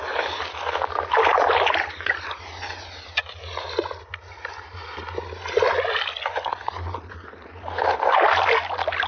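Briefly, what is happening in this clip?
A hooked fish splashing and thrashing at the water's surface in irregular bursts as it is played in to the bank.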